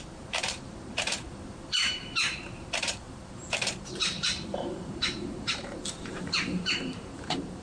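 Red-bellied woodpecker calling: a string of short, sharp calls, irregularly spaced, some in quick pairs.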